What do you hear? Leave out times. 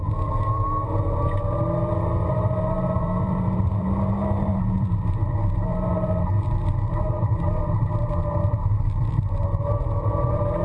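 1973 Toyota Celica's four-cylinder engine pulling hard at speed, heard from inside the cabin. The engine note holds steady.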